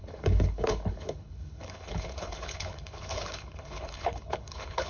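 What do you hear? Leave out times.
Small plastic parts bags crinkling as they are rummaged through in a clear plastic parts case, with scattered clicks and taps.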